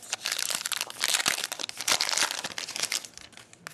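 A Topps Gypsy Queen baseball card pack's crimped wrapper being torn open and crinkled by hand. It makes a dense crackling rustle that is loudest in the middle and fades near the end.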